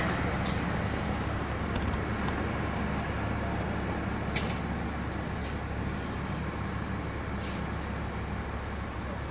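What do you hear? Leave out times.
Steady city street background noise with road traffic and a low hum, broken by a few short, sharp clicks.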